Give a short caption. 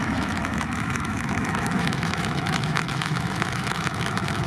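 Airbus A319 jet engines at takeoff thrust as the airliner climbs out: a steady roar with a crackle.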